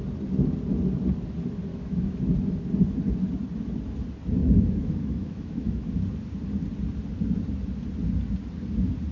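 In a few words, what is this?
thunderstorm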